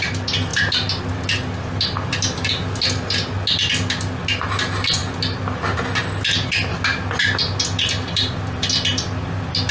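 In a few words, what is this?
knife chopping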